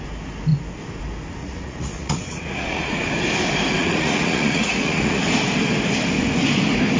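Moscow metro 81-765 train's sliding doors unlocking and opening with a few sharp clicks about two seconds in. After a quieter stretch of low rumble and a couple of thumps, a steady, louder hiss of platform air fills in once the doors are open.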